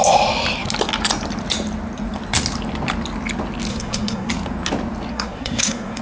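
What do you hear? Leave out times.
Cooked clam shells clicking and clacking irregularly as the clams are picked open by hand and the empty shells set down, with chewing between.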